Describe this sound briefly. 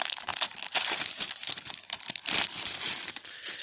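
Plastic shrink-wrap being torn open and peeled off a DVD case: light handling rustles.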